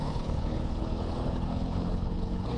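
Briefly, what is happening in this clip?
Honda Hornet motorcycle's single-cylinder engine running at road speed, its note rising and falling slowly with the throttle.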